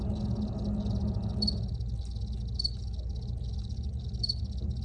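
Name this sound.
cricket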